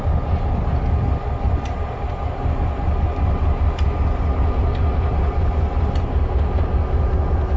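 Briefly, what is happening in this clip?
TasRail diesel locomotives 2051 and 2054 hauling a coal train past.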